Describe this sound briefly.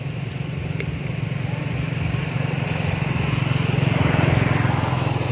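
A motor vehicle passing.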